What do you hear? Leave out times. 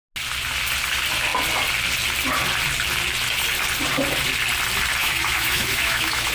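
Crispy-mix-coated chicken bones deep-frying in oil in a wok, a steady sizzle full of small crackling pops.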